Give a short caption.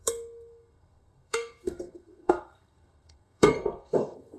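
A stand mixer's coated flat beater knocking and scraping against a glass mixing bowl to free the streusel stuck to it: a series of sharp clinks, each leaving the glass ringing briefly.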